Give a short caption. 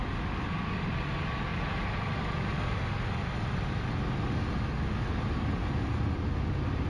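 Steady road and traffic noise from driving through town traffic: engine and tyre noise running without a break.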